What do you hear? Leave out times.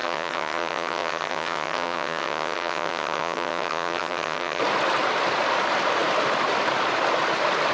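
Small rocky mountain stream cascading and splashing over rocks in a steady, unbroken rush of water.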